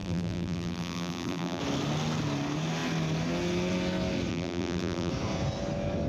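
Engine of a large radio-controlled Messerschmitt Bf 109 model running at high revs on its takeoff run and climb-out, a steady drone that rises slightly in pitch as it lifts off. Heavy wind noise rumbles on the microphone throughout.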